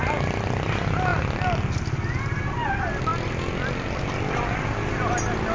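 Steady low rumble of road traffic, with many short, rising-and-falling high calls scattered over it.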